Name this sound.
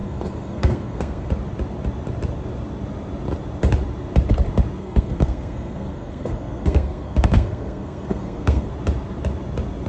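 ball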